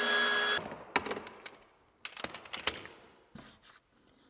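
Drill boring a pocket hole through a Kreg pocket-hole jig into a timber stair tread. The motor whine sags in pitch under load, cuts out for a moment, spins back up and stops about half a second in. A few scattered sharp clicks and knocks follow.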